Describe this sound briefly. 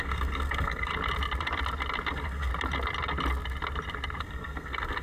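Riding noise of a bicycle heard through an action camera in its case mounted on the rear rack: a steady low rumble of wind and road vibration with frequent small knocks and rattles.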